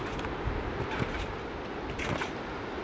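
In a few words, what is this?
trampoline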